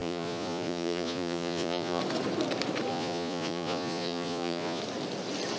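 Food sizzling as it cooks: a steady hiss with scattered sharp crackling pops.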